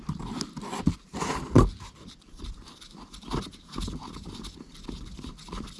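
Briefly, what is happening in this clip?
Small clicks, scrapes and taps of a screwdriver and gloved hands working on a plastic outboard fuel lift pump as its inlet cover screws are taken out.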